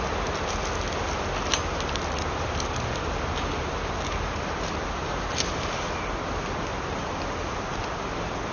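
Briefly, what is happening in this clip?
Small wood fire burning in a titanium Bushbox stove, with occasional sharp crackles and clicks as sticks and bark are fed in and handled, over a steady low hiss.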